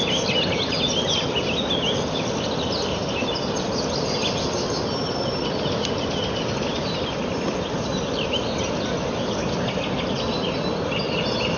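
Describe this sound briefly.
Several small birds singing and chirping continuously, busy and high-pitched, over a steady low background noise.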